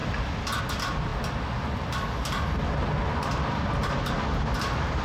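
Rain falling at night, with frequent irregular drops tapping close by over a steady low rumble.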